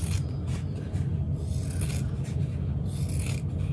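Fabric scissors cutting through vinyl: a run of short, scratchy cutting strokes at an uneven pace, over a steady low background hum.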